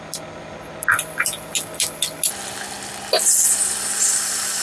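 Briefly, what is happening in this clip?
Goby fish frying in hot oil in a pan. A run of sharp ticks and pops comes first.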